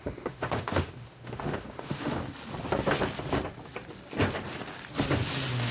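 Clear plastic wrapping crinkling and a cloth dust bag rustling as a new backpack is unwrapped by hand, with irregular knocks of handling. The crinkling grows denser in the second half.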